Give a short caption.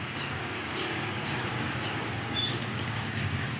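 Steady background ambience of traffic noise with birds chirping.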